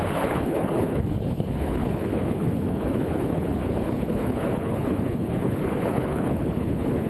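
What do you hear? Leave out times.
Rushing airflow buffeting the action camera's microphone on a tandem paraglider in a steep banked turn: a loud, steady rumble of wind noise.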